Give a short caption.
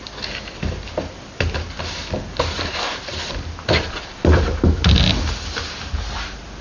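Cardstock being handled: paper rustling, scraping and rubbing in irregular bursts as a glued panel is pressed onto the side of a cardstock box, with a few soft knocks.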